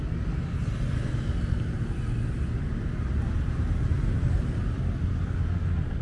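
Steady road traffic noise of motorbikes, cars and a tuk-tuk passing on a city street, a continuous low rumble.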